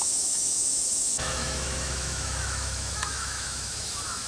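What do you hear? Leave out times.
Outdoor summer ambience: a steady high-pitched insect drone, typical of cicadas.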